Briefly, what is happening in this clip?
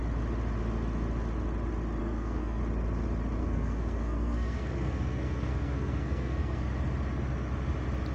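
Loud noise inside a moving bus: a steady engine and drivetrain drone mixed with road noise.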